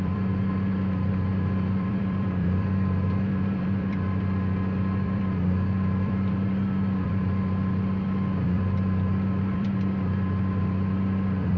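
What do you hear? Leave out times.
Tractor's diesel engine running steadily under load while pulling a hay baler down a windrow, heard from the cab: an even, deep drone with a faint steady whine above it.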